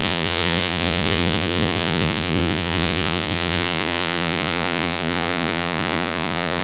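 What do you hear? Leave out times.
Muddy floodwater rushing over a concrete dam weir and churning below it: a steady rush of water noise.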